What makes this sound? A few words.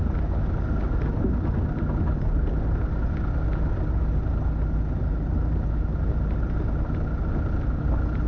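vehicle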